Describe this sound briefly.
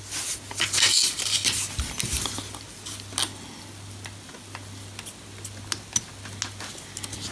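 Handling noise from a Samsung Galaxy A12 smartphone and its SIM tray being worked with the ejector pin: small scattered clicks and scrapes.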